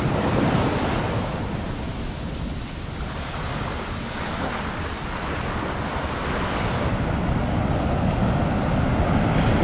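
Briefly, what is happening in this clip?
Small ocean waves breaking and washing up a sandy beach in foamy sheets.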